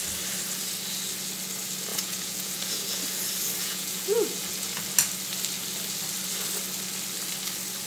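Marinated beef sizzling on an electric tabletop grill: a steady frying hiss, with one sharp click about four and a half seconds in.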